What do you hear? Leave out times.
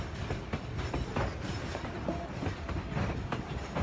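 Freight train of steel coal wagons rolling past close by: a steady rumble of wheels on rail with irregular clanks and clicks from the wheels and couplings.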